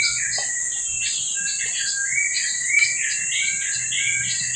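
Birds chirping in quick, short whistled notes, several a second, over a steady high-pitched drone of insects.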